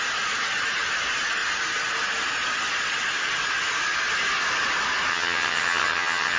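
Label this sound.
hiss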